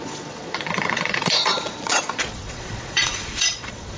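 Steel sprocket and hub being worked off the splined rear axle of a quad by hand: metal rattling and clinking on the splines about a second in, then a few sharp metallic clanks.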